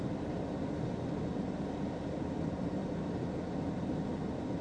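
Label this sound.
car interior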